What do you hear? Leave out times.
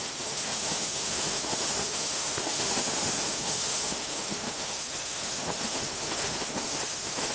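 2-ft gauge Crown steam locomotive under way: a steady, loud hiss of steam with a faint regular beat.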